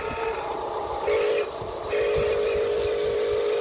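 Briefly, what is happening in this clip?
Radio-controlled truck's electric motor whining at a steady pitch in bursts.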